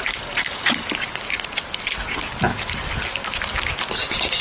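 Silver tabby cat chewing and licking snacks off a wooden table: a run of small, irregular wet clicks and smacks, with one louder knock a little past halfway.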